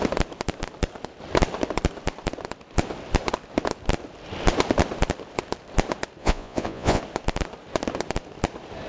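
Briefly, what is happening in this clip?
Consumer firework batteries (cakes) firing shot after shot.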